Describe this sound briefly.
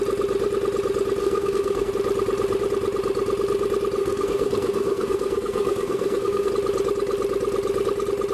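Suzuki 25 hp four-stroke outboard with a V-twin, single-carburettor engine, idling steadily out of the water with its cowling off.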